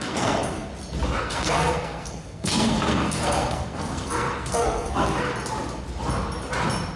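A pit bull's paws and claws scrabbling, skidding and landing on a concrete floor as it dashes and leaps after a flirt pole lure. The sound comes as a quick series of scuffs and thuds, the sharpest about two and a half seconds in.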